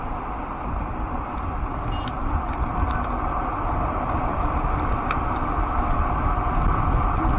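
Wind and road noise on a camera riding low on a moving bike, a steady rush that grows slowly louder, with a few faint ticks near the end.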